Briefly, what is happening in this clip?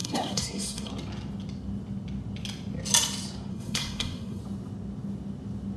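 Metal measuring spoons clinking and clattering as they are handled.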